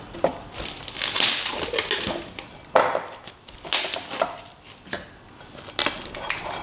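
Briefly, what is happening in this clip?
Plastic cling film pulled from its roll, stretched over a bowl and pressed down around the rim: irregular crinkling and crackling, with a few sharper crackles.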